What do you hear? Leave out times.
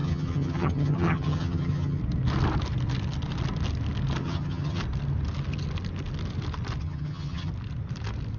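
Clear plastic bag liner crinkling and rustling in irregular crackles as it is pushed and smoothed into a vacuum cleaner's collection tank, over a steady low rumble.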